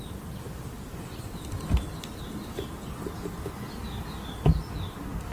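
Two dull knocks of a metal coffee can being handled on the table, the louder one about four and a half seconds in, over a steady low hum with faint high chirps.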